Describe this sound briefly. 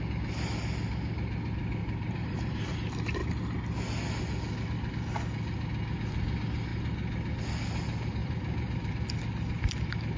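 A steady low engine hum runs throughout.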